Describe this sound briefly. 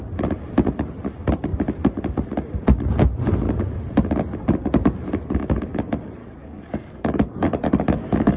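Aerial fireworks display going off in rapid, continuous succession, overlapping bangs and crackles.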